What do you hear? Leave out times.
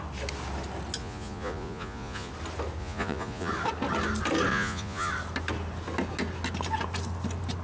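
Pliers working at the cotter pin in a John Deere 2720 tractor's seat hinge.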